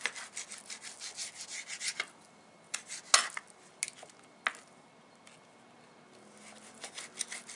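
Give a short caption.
Kitchen knife slicing food on a cutting board in runs of quick back-and-forth strokes, broken by a few sharper knocks of the blade on the board.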